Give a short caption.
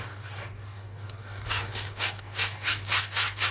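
Hand trigger-spray bottle spritzing a fabric-protector coating onto suede shoes.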